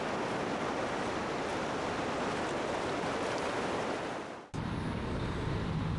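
Sea waves as a steady, even rush of surf. About four and a half seconds in it cuts off abruptly, giving way to a steady low outdoor rumble.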